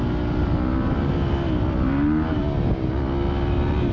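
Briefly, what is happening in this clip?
Dirt bike engines revving up and down while riding.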